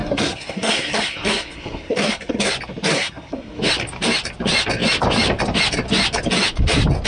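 Blue cordless power driver, most likely an impact driver, triggered in quick short bursts, about three a second, as it backs out the bolts of a beadlock wheel's clamping ring.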